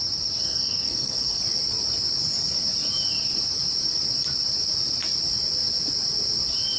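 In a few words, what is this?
insects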